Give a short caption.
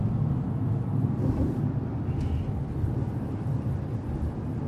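Steady road and engine noise inside a car's cabin while driving at highway speed.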